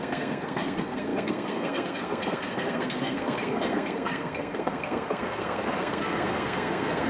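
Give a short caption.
A Class 27 diesel locomotive runs past at speed hauling a train of coaches.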